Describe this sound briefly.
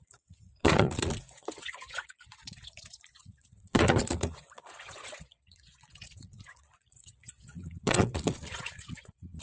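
Sea water slapping and sloshing against the hull of a small fishing boat in irregular bursts.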